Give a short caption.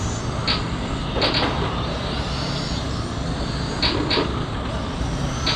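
Radio-controlled cars racing round a small pavement oval: faint high motor whines that rise and fall as the cars pass, over a steady low rumble. There are several short sharp hisses along the way.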